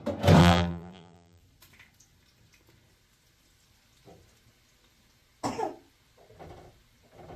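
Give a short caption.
Intermittent knocks and clatter of objects being handled.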